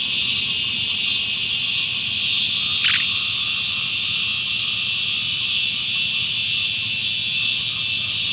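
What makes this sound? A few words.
insects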